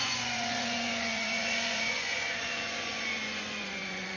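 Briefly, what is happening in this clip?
EGO 650 CFM cordless leaf blower running, its brushless fan motor driven by a retrofitted cheap BLDC controller: a steady whine over the rush of air.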